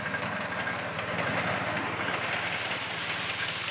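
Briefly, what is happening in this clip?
Walk-behind paddy reaper's small engine running steadily under load while its cutter bar mows standing rice.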